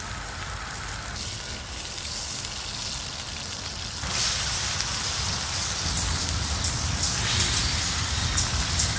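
T-bone steak sizzling in a speckled enamel pan over a campfire, a steady hiss that grows louder about three and a half seconds in, with sharp crackles and spits of fat from about six seconds on.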